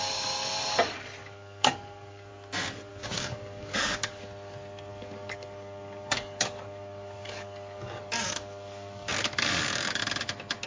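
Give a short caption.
Rock-Ola jukebox mechanism running in several spells of whirring, with many sharp clicks and ratchet-like snaps, over a steady electrical hum from the machine.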